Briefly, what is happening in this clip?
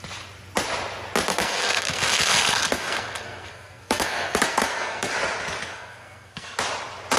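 Aerial fireworks going off.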